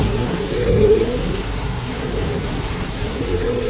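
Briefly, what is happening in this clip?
Very soft piano notes held on the pedal, a few sustained tones dying away slowly.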